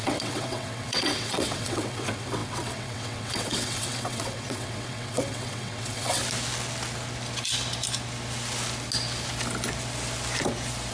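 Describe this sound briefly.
Scattered light metallic clicks and taps, about ten in all, as AC refrigerant line fittings are worked back onto an expansion valve by hand. A steady low hum runs underneath.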